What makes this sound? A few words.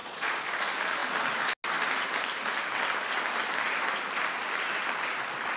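applause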